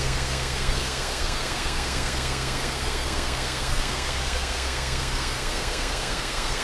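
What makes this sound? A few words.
running water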